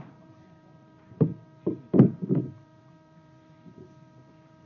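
Steady electrical hum at several pitches, with a brief cluster of muffled bumps about a second and a half to two and a half seconds in.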